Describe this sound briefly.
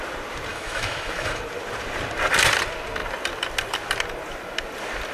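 Rod hockey table in play: a steady clatter of control rods sliding and turning and plastic players and puck clacking.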